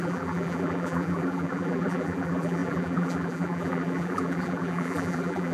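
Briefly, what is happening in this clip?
Steady interior running noise of a 200 series Shinkansen travelling at speed, heard inside the passenger car: an even rumble and rush from the wheels, rails and air around the car.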